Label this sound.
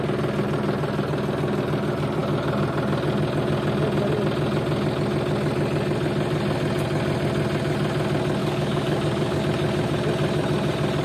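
tractor engine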